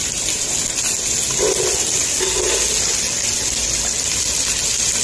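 Chopped onions sizzling in hot oil with mustard seeds and curry leaves in an aluminium pot: a steady frying hiss.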